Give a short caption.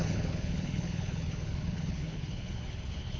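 An engine running steadily, a low even drone.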